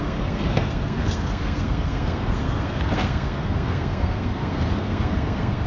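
A steady low rumbling noise with a few faint sharp clicks in the first half.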